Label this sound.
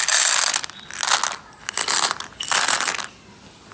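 cat eating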